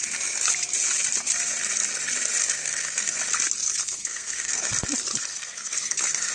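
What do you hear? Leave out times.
Water from a garden hose gushing out and splattering onto wet grass and onto a dog biting at the stream: a steady rush of spray with small splashes throughout.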